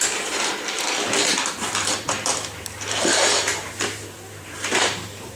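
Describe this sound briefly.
Small toy engines being pushed, lifted and set down by hand on plastic toy track: irregular clicks, light clatter and scraping, over a low steady hum.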